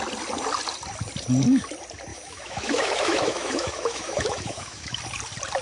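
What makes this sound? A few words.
water splashing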